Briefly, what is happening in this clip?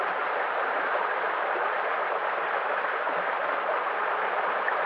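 Small rocky stream running over a low cascade, a steady, unbroken rush of water.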